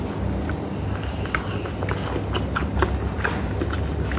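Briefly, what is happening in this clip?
A person chewing and biting with the mouth close to the microphone, eating squid adobo and rice by hand: irregular wet mouth clicks and smacks over a steady low hum.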